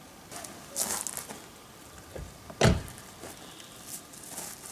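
A brief rustle a little over half a second in, then a car door shutting with one solid thump about two and a half seconds in.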